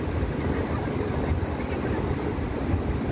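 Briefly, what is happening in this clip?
Steady, loud rumbling noise, heaviest in the low end, with no distinct events.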